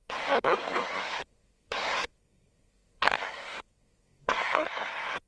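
Short bursts of garbled, noisy headset audio, radio or intercom cutting in and out abruptly about five times, with little between the bursts.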